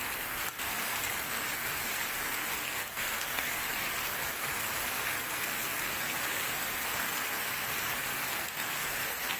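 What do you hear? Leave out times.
Heavy rain pouring steadily, splashing onto standing water on the ground.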